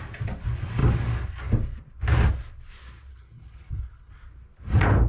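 Plywood floor panels being set down and shifted into place on the wooden framing, giving a series of dull wooden thumps and knocks, the loudest near the end.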